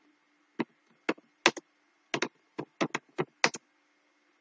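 Computer keyboard keys clicking as code is typed: about ten separate keystrokes at an uneven pace, over a faint steady hum.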